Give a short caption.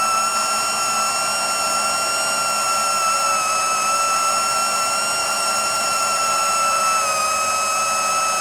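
FPV quadcopter's Racerstar 2514 1498KV brushless motors spinning HQProp 7040 propellers, heard from the onboard camera: a steady high whine in cruise, dipping slightly in pitch now and then.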